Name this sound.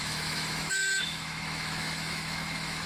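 vehicle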